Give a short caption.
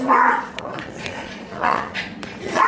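A small dog giving short, sharp barks.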